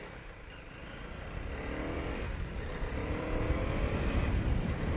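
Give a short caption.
KTM Duke 250's single-cylinder engine as the motorcycle accelerates.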